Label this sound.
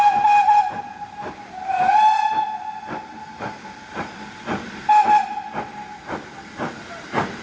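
steam locomotive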